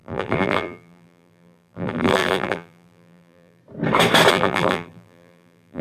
Table, plates, and cup and carafe shaking. Could be used for being knocked into or someone grabbing the table.